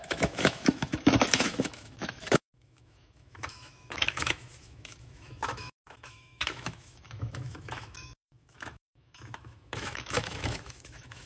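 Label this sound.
coffee pods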